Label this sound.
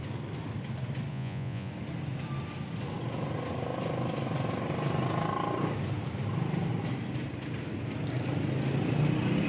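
traffic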